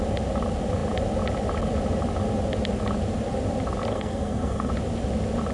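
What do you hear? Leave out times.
Steady rumble of a car on the move, road and engine noise heard from inside the cabin, with scattered faint ticks.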